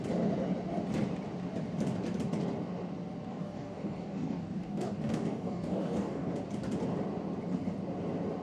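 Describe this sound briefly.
Kintetsu Ikoma Line electric commuter train running along the track, heard from the cab: a steady rumble with wheels clicking over rail joints.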